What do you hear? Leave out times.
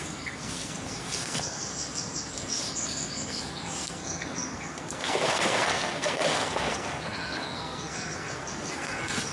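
A hooked pike splashing at the surface in four short bursts, with small birds calling in the background and a faint steady low hum.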